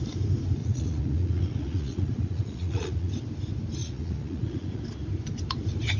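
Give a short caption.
Whittling knife cutting wood.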